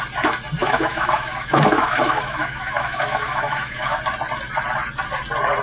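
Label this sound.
pouring liquid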